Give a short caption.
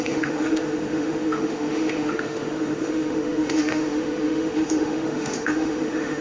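Steel spoon stirring a runny semolina, yogurt and water batter in a glass bowl: wet squishing with irregular light clinks of the spoon against the glass. A steady low hum runs underneath.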